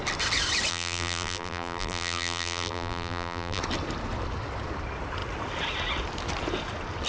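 A spinning reel running in several short buzzing bursts as a hooked steelhead is played, over steady wind on the microphone.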